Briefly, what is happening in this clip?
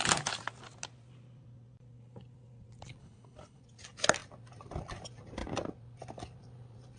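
Someone biting into and chewing crunchy food.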